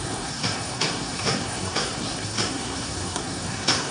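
Light, sharp ticks, about two a second at slightly uneven spacing, over a steady background hiss.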